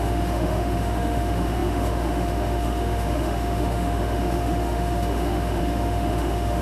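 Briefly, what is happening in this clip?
A steady machine hum with a constant pitched whine over it, unchanging throughout.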